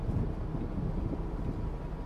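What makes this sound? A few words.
truck engine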